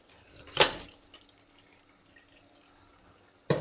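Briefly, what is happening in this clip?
Raw chicken pieces tipped from a steel bowl into a pot of oily masala.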